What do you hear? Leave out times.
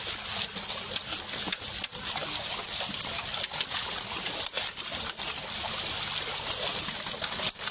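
Many fish thrashing and splashing at the surface, crowded together in a seine net drawn in close: a continuous churning of water with rapid spatters throughout.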